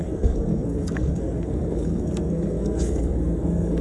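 Motorboat engine running steadily as a low drone, with a few faint ticks over it.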